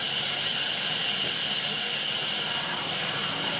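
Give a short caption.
Sawmill band saw running steadily: a constant hiss with a high, steady whine.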